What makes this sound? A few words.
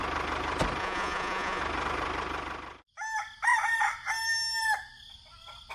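rooster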